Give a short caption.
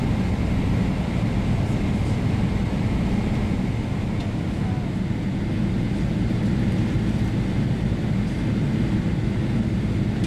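Steady low rumble of airliner jet engines as big jets taxi and roll along the runway.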